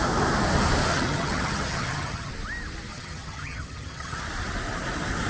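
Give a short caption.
Sea waves breaking and washing up the beach.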